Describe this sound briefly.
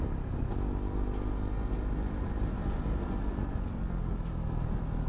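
BMW G 310 RR motorcycle's single-cylinder engine running while riding, its note rising and falling gently, under heavy wind noise on the microphone.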